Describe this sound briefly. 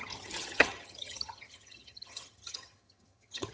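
Liquid poured from a large plastic bottle into a plastic tub, splashing over a rusty metal tin can and its glass inserts.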